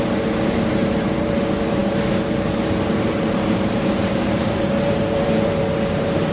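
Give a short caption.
PVC cling film cast line and its winder running: a steady mechanical hum with several steady tones.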